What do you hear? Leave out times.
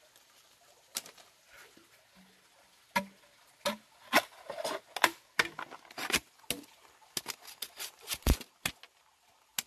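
Machete knife chopping and splitting green bamboo into thin strips.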